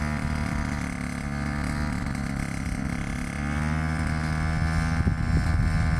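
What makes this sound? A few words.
aircraft engine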